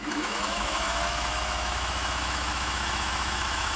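Singer 401A sewing machine running, stitching a decorative stitch pattern: the motor starts just after the beginning and speeds up over about the first second, then runs steady with a fast, even needle rhythm.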